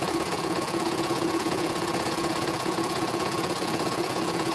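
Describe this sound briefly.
CNY computerised home embroidery machine stitching a design, with a steady needle-and-motor hum as the hoop steps along.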